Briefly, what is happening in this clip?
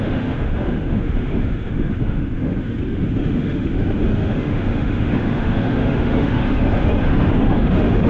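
Kawasaki KLE 500 parallel-twin engine running at a steady cruising pace on a loose gravel track, with wind rumble on the microphone and road noise from the stones.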